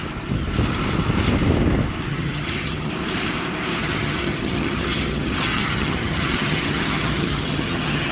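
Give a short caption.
John Deere 6930 tractor's six-cylinder diesel engine working under load while pulling a reversible plough through the ground.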